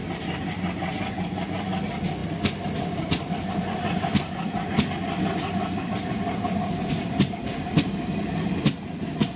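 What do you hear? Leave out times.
Blue Indian Railways passenger coaches rolling past close by with a steady rumble, their wheels clicking over the rail joints.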